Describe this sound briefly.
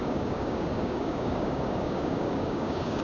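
Steady rushing of a fast mountain river.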